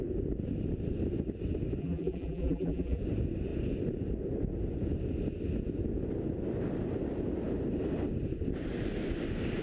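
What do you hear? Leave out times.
Steady rumbling wind buffeting a helmet camera's microphone during descent under an open parachute canopy.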